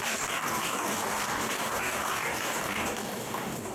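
Audience applauding in a hall. The clapping is dense for most of the time, then thins to a few scattered claps and stops shortly before the end.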